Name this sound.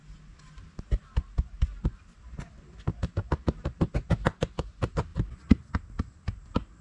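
digging tool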